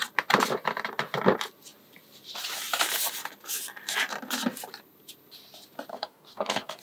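A roof panel of small magnetic balls on a white backing being handled and set onto a magnetic-ball model house: irregular scraping and scattered small clicks as the panel rubs and seats against the balls of the walls.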